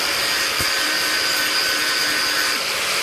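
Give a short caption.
Angle grinder with a sanding disc running steadily, grinding down a copper rivet head on a steel armor plate to thin it so the rivet can be punched out; the motor's whine wavers slightly under load.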